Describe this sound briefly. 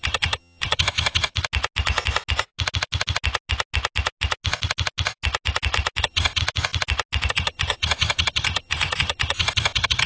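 Typing on a computer keyboard.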